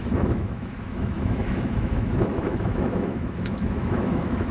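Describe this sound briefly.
Wind buffeting the microphone, a steady low rumble that rises and falls, with a few faint ticks.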